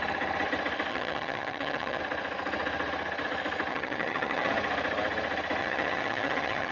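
Yamaha SZ16 motorcycle's single-cylinder engine idling steadily.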